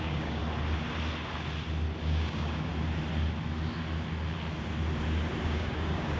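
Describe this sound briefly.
Landing Craft Air Cushion (LCAC) hovercraft running, its gas turbines and ducted propellers making a loud steady drone.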